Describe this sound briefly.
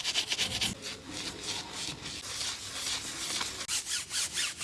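A microfiber towel rubs and squeaks on a chrome gear knob.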